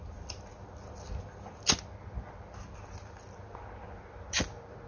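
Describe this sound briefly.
Handling noises from working on an opened LCD TV.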